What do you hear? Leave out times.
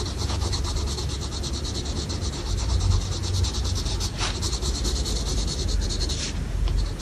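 Graphite pencil scratching on sketchbook paper in many short, quick shading strokes, faint.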